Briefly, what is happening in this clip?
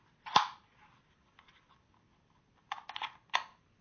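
Sharp plastic clicks and snaps from a cordless stick vacuum's flat attachment nozzle as its switchable brush is pushed in and out.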